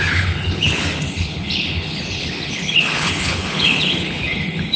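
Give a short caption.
Outdoor ambience of songbirds singing in short chirping phrases over a steady low hum.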